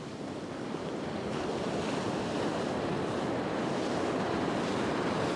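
Ocean surf breaking and washing up the sand around the feet, a steady rushing that swells a little toward the end.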